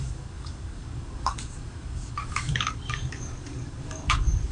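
Light clicks and taps of plastic toy food pieces being handled, scattered and faint, with a soft low bump of handling noise about four seconds in.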